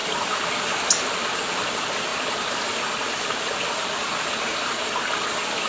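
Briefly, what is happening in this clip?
Steady rushing of a flowing forest stream, an even wash of water noise with no pauses.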